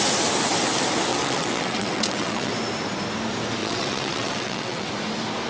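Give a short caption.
City street traffic noise, a steady wash of passing cars.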